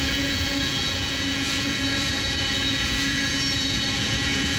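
Freight train of tank cars rolling past: steady running noise of steel wheels on the rails.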